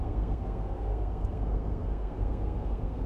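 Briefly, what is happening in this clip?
A car driving steadily: continuous road and engine noise that is heaviest in the low rumble and stays even throughout, with a few faint ticks.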